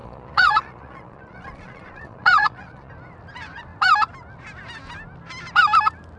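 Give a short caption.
Geese honking.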